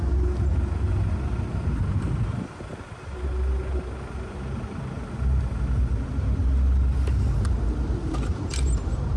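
Wind buffeting the phone's microphone in gusts: a low rumble that swells and drops away several times. A short sharp sound comes near the end.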